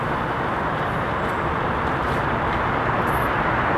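Steady rush of motorway traffic on the bridge overhead, an even haze of tyre noise that grows a little louder near the end.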